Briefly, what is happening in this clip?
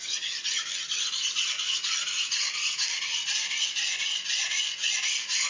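Knife blade stroked back and forth across a whetstone in quick, regular strokes, a steady rasping scrape. It is more work on the back side of the edge, evening it out to match the front.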